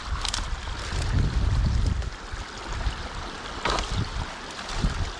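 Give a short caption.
Potato rake pulling sticks out of a beaver dam: several sharp cracks and snaps of sticks over a steady wash of water.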